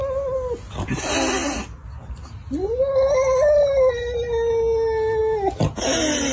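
Domestic cat giving long, wavering warning yowls at its own reflection in a mirror, taking it for a rival cat: one yowl fades out about half a second in, a second lasts about three seconds, and each is followed by a short hiss.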